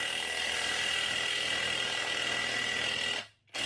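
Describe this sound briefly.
Nanwei cordless impact wrench, used as an impact driver with a 14 mm socket, hammering a 3-inch hex-head lag screw into hard timber.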